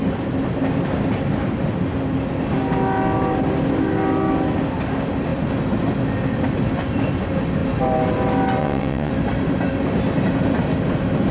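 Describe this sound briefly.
Union Pacific freight locomotive's air horn sounding four blasts.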